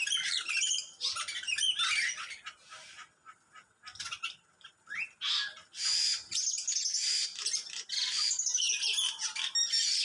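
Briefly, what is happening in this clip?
A mixed aviary flock of lovebirds, mynas, parakeets and other small cage birds calling and chattering together, high chirps in rapid runs overlapping one another.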